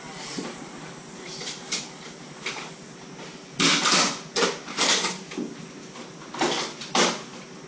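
A cluster of sharp plastic clacks and knocks from the Nerf war off camera, coming between about three and a half and seven and a half seconds in, the loudest about three and a half seconds in: Nerf blasters being worked and fired and darts striking.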